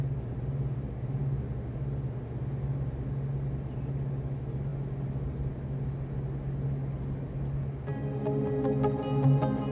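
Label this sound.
hum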